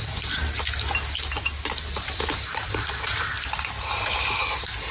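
A man chewing a mouthful of braised quail and rice: faint, irregular clicks and smacks of chewing.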